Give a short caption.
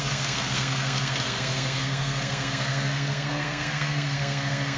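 Ride-on mower engine running at a steady speed while its blades cut through blackberry brush.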